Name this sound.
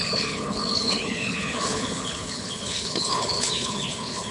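animal calls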